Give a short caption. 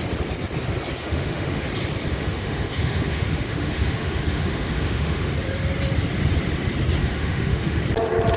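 Electric-hauled freight trains rolling past on the tracks with a steady rumble and wheel noise.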